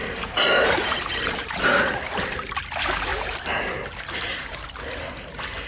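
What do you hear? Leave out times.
A woman gasping for breath as bathwater splashes and sloshes around her in a bathtub.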